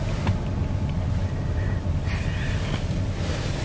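Steady low rumble inside a car's cabin, with a few faint clicks.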